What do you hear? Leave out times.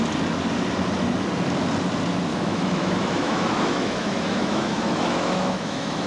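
Several hot stock car engines running together as the field circles the oval for a restart, revving up and down.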